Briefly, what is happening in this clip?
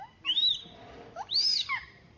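Infant long-tailed macaque crying in distress.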